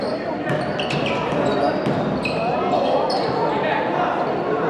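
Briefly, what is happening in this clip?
Live basketball game in an echoing gym: a ball dribbling on the hardwood floor and sneakers squeaking briefly, over a continuous babble of spectators' and players' voices.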